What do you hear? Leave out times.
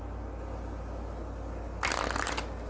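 A deck of oracle cards shuffled by hand.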